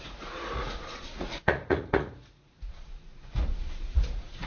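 A house door being handled: a few sharp clicks about two seconds in, then three dull thumps in the last second and a half.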